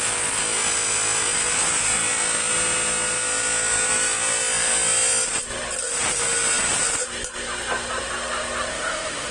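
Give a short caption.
Steel tari blade ground against a spinning grinding wheel: a hissing scrape over the steady hum of the grinder's motor.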